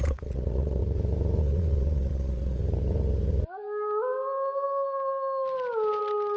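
A sudden crash, then a low rumbling noise for about three seconds. About three and a half seconds in, a single long wolf howl rises, holds, and slides down in pitch near the end.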